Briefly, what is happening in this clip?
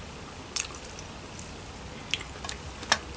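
Boiled crawfish shells cracking and snapping as they are peeled by hand: a scatter of sharp irregular clicks.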